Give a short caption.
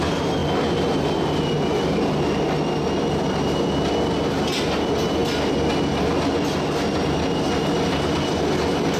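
Industrial household-appliance shredder running, a steady heavy mechanical drone with a thin high squeal held throughout, as a refrigerator is fed down the chute toward its rotary cutters.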